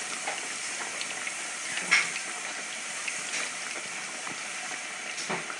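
Potato chunks deep-frying in a pot of hot oil: a steady sizzle with scattered crackles, one sharper pop a little past one and a half seconds in.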